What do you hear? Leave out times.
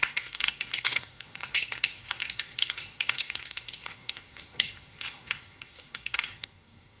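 Mustard seeds popping and spluttering in hot oil in an aluminium kadai.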